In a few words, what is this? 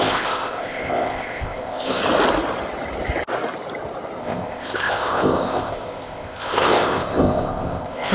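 waves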